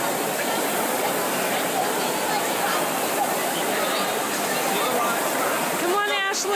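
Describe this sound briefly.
Steady rush of many indoor rowing machines' fan flywheels spinning together, mixed with crowd chatter.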